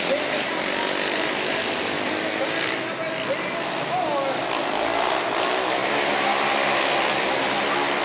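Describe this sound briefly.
Racing ATV (quad) engines running hard on a dirt flat track.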